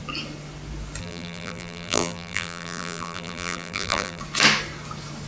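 Oracle cards being drawn from a spread and turned over onto the table: a few sharp card clicks over a faint rustle, the two loudest about two and a half seconds apart.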